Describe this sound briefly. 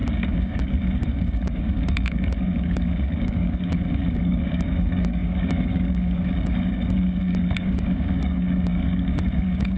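Steady low rumble of a bicycle rolling along an asphalt road, tyre noise and wind, heard from a camera mounted on the bike.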